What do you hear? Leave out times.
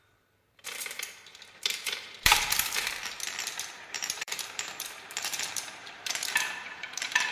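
Many glass marbles rolling down a wooden marble run and around a plywood spiral, a continuous clatter of clicks and clinks as they knock against the wood and each other.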